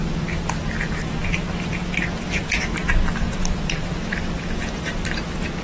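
A cat eating flaked fish from a bowl: faint, irregular wet chewing clicks and smacks, with one sharper click about two and a half seconds in. A low steady hum lies underneath.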